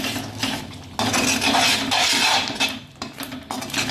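A slotted metal spatula scraping and stirring thick masala paste around a metal kadhai, in repeated strokes that are loudest from about a second in and ease off near the end.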